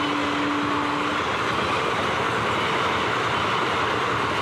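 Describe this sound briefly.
Passenger train coaches running through a station at speed without stopping, a continuous loud rush of wheels on rail.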